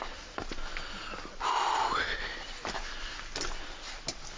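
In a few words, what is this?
breathing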